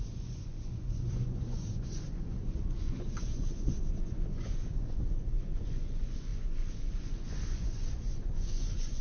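Toyota off-road vehicle driving over rough, frozen field, heard from inside the cab: a steady low rumble of engine and tyres, with irregular hiss on top.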